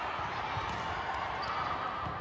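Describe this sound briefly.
Gym sounds during an indoor volleyball rally: the ball being hit and players moving on the hardwood court, with voices carrying through the echoing hall as a steady din.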